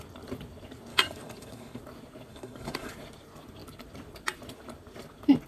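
A ladle stirring prawns in thick black pepper sauce in an aluminium rice-cooker pot, making a few light knocks and scrapes against the pot. The loudest knock comes about half a second in.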